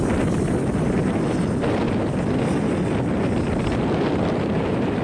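Wind buffeting the microphone of a camera on an open chairlift, a steady low rumble.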